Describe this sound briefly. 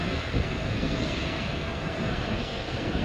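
A Pilatus PC-12's single Pratt & Whitney PT6 turboprop running with a high turbine whine as the aircraft taxis.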